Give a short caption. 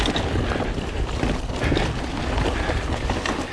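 Mountain bike riding fast down a dirt trail: wind buffeting the microphone over a rumble of tyres on the ground, with frequent clatters and knocks from the bike over bumps.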